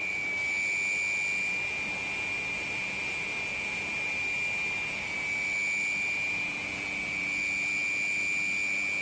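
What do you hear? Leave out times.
Pellet plant machinery running.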